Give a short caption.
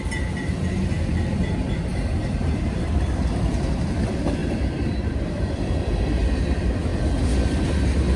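CSX diesel freight train at a grade crossing: the locomotive horn sounds two blasts.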